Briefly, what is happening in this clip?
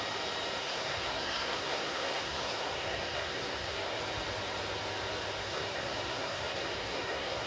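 Handheld hair dryer running steadily, blowing air onto hair, an even rush of air with a few faint steady tones in it.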